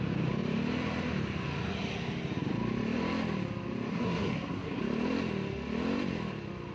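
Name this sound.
scooter exhaust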